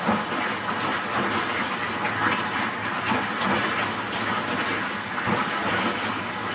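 Sauce sizzling and bubbling in a frying pan as chicken and green onions are stirred with a silicone spatula, a steady sizzle with small soft clicks and scrapes.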